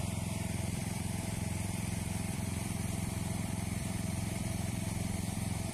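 Engine of a radio-controlled lawn mower running steadily with a fast, even pulse, then cutting off abruptly near the end.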